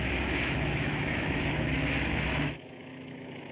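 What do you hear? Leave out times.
TBF Avenger torpedo bomber's engine droning loudly and steadily, as heard from the cockpit.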